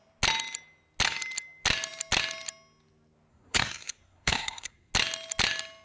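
Winchester 9422 lever-action .22 rimfire rifle firing eight quick shots at steel plate targets. Each sharp crack is followed by the ringing clang of the steel being hit, with a pause of about a second midway through the string.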